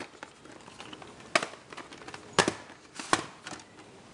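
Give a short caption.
VHS cassettes in plastic cases being handled and set down, with about six sharp plastic clacks and knocks spaced irregularly over quiet room tone.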